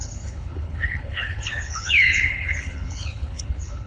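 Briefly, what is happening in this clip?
Wild birds calling.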